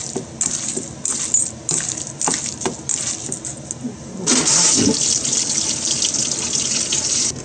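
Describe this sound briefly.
Hands kneading raw chicken pieces with salt in a stainless steel bowl.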